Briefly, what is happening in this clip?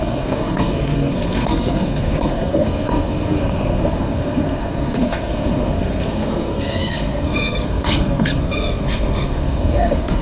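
Heavy butcher's knife chopping chicken pieces on a round wooden chopping block.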